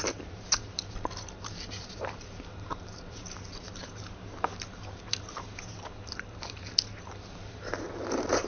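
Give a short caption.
Close-miked ASMR eating of spicy beef bone marrow: chewing and biting with many short, sharp mouth clicks, over a steady low hum.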